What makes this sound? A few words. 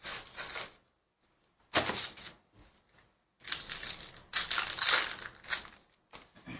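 plastic wrapper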